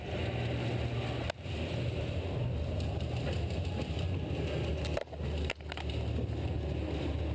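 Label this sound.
movement noise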